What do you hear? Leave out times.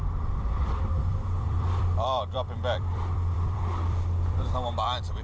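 Peugeot 205 Dimma's turbocharged engine heard from inside the cabin.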